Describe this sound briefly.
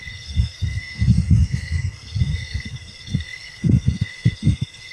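Forest insect chorus.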